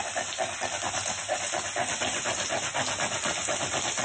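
Fresh red chili pepper rubbed back and forth on a small handheld grater, a quick run of rasping strokes at about five a second, over the steady sizzle of the frying pan below.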